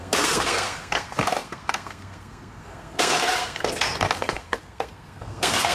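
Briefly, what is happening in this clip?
Skateboard on concrete: a string of sharp clacks and knocks from the board.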